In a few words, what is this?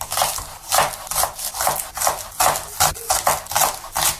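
kitchen knife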